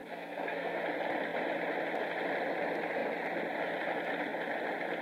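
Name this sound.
audience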